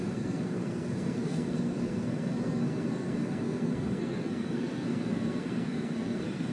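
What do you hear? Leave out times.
Jet airliner engine noise heard inside the cabin during the takeoff roll and climb-out: a steady rushing drone at takeoff power.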